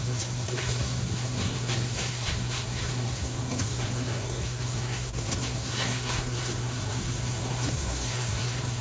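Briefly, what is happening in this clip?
Salmon and cod pieces sizzling in hot oil in a stainless steel frying pan: a steady crackling hiss.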